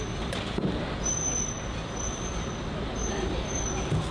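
Steady road traffic noise with background voices. A thin high whine lasts about a second, starting about a second in, and there are a few light clicks.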